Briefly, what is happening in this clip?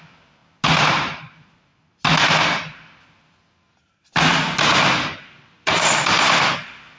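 Repeated hard bare-handed strikes on a makiwara striking post.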